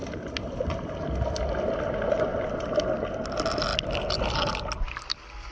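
Sea water washing and gurgling, with many small scattered clicks and a sharp knock about five and a half seconds in.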